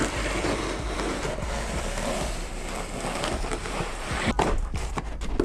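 Folding knife blade slicing through packing tape on a cardboard box: a steady tearing, scraping noise for about four seconds, then a few sharp clicks and knocks near the end as the tape at the box's end is cut.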